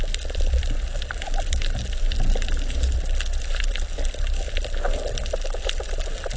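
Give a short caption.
Underwater ambience picked up by a camera below the surface: a steady low rumble of water with constant fine crackling and clicking.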